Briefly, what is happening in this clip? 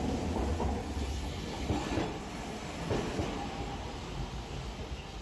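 A Hiroshima Electric Railway streetcar running on street track, its rumble growing louder as it approaches.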